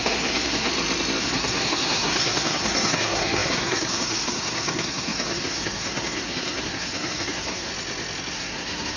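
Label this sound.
scooter engine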